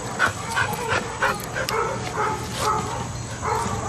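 Dog barking and yipping in a quick series of short, high yaps, about three a second.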